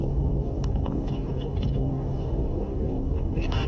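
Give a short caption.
Scattered short chirps from small birds over a steady low hum.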